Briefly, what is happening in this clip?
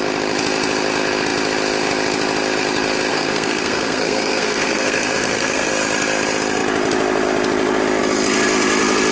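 Stihl two-stroke chainsaw running at high revs under load, ripping lengthwise along a log to mill it into lumber.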